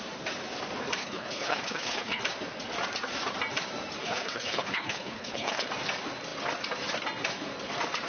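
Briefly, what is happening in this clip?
Marden Edwards B100FF overwrapping machine running, its cam-operated mechanical drive making a steady, dense clatter of rapid clicks and knocks as it wraps small cartons in film.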